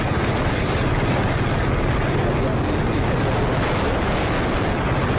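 Motorcycle engine running steadily at cruising speed, heavily covered by wind rushing over the microphone.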